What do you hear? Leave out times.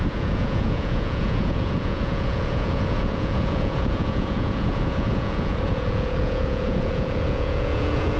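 Heavy wind rush over the microphone of a Yamaha MT-07 riding at speed, with the bike's 689 cc parallel-twin engine running steadily underneath.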